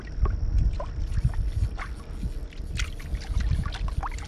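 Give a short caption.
Electric trolling motor running with a steady low hum and faint whine, pushing the boat to chase a hooked fish, with water sloshing and splashing against the hull.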